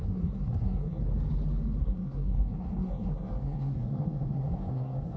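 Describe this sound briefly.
Scania K440 coach's diesel engine running, a deep, steady sound whose pitch shifts slightly up and down.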